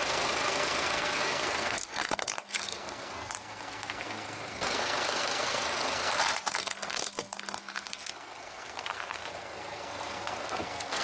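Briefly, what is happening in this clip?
Hard plastic toys (toy monster trucks, a transforming robot car, a dinosaur figure) cracking and snapping as a car tyre rolls over and crushes them. This comes in five short bursts of sharp cracks, between steady stretches of the car's engine running.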